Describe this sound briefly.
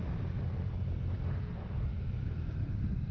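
Motorcycle engine running steadily under a low rumble of wind on the camera's microphone while riding.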